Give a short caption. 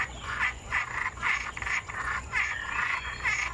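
A run of different animal calls, one clip after another: short calls that glide in pitch.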